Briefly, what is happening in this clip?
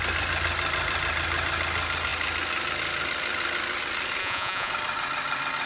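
Peugeot 307's 1.4-litre KFU (ET3J4) four-cylinder petrol engine idling steadily, heard up close in the open engine bay.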